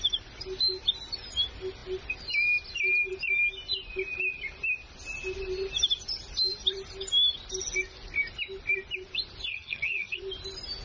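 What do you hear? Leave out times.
Several forest birds chirping and trilling at once in quick, overlapping phrases.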